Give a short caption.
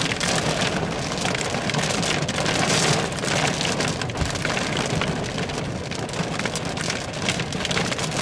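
Heavy thunderstorm rain pelting a car's windows and roof, heard from inside the car, as a dense patter that swells and eases.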